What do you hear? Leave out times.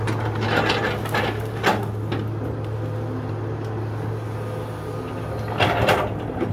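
Excavator's diesel engine running at a steady low drone.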